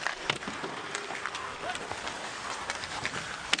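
Ice hockey rink sound: skates scraping the ice and sharp clacks of sticks and puck over arena crowd murmur. The sharpest clack comes near the end.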